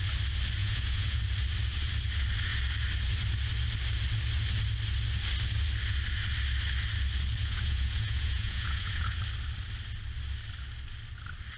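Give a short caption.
Motorcycle riding at road speed: steady engine rumble under heavy wind rush on the microphone.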